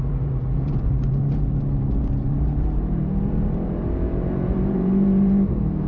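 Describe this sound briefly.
VW Golf 7 GTI TCR's turbocharged 2.0-litre four-cylinder running hard at track speed, heard from inside the cabin over steady road and tyre noise on a wet surface.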